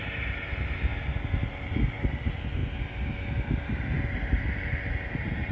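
Distant Delta Airbus A320 jet airliner on its landing roll, its engines a steady rushing whine that fades a little mid-way and swells again near the end, under gusty wind buffeting the microphone.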